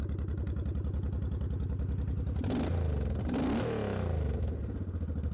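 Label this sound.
motorcycle engine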